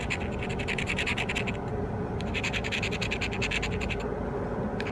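Scraping the coating off a scratch-off lottery ticket taped to a book: quick back-and-forth strokes in a run of about two seconds, a short pause, a second run, and a third starting near the end.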